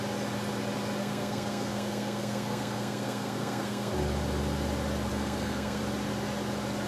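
Steady machine-like hum over a soft hiss, with a deeper hum joining about four seconds in.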